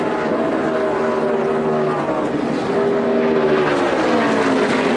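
NASCAR Nationwide stock cars' V8 engines at racing speed, two cars running together. The engine note sinks, swells again about three seconds in, then falls as they sweep past.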